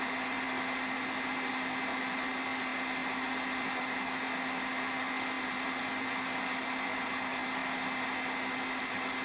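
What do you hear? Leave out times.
Steady hiss with a low hum and a thin high whine, and nothing else: the background noise of an old film soundtrack.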